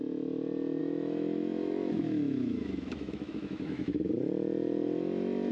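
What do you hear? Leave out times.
Motorcycle engine running under way.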